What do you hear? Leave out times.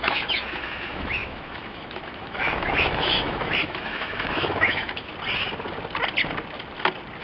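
Flock of common starlings, adults and juveniles, squabbling at close quarters: a constant mix of harsh, scratchy chattering calls and short clicks, broken by flurries of wing-flapping as birds land and take off.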